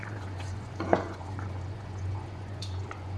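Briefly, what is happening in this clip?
Curry sauce with chicken balls simmering in a pan while a wooden spoon stirs it.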